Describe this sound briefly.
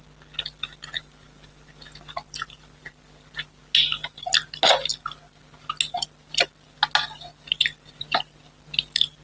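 Close-miked mouth sounds of someone eating soft, milk-soaked rasmalai: wet chewing and lip smacks heard as scattered short clicks with brief quiet gaps.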